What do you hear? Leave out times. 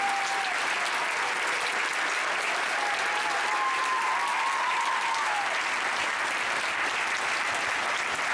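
Large audience applauding steadily, with a few cheers rising above the clapping now and then.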